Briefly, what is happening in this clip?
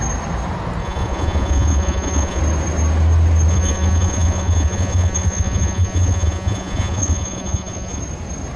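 Historic electric tram running along street rails amid road traffic.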